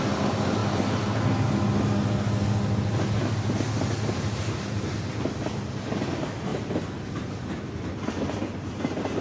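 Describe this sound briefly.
Union Pacific freight train's air horn blowing a long blast, a short one and another long one.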